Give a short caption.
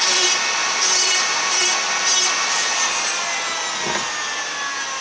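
Electric drill motor spinning up and boring into an ash walking-stick shank.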